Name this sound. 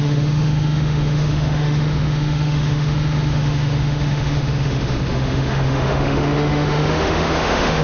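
drone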